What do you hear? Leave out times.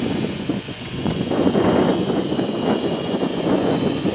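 Heavy X8 coaxial octocopter's electric motors and propellers running steadily as it holds position in loiter mode.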